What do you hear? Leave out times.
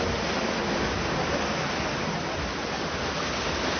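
Steady rush of white water churning and pouring through the open channel of a fairground river rafting ride.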